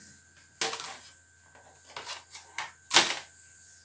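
Several short clicks and knocks of handling: one about a second in, a few light ticks, and a louder clatter about three seconds in. They come as the TV's power wire is found and plugged in.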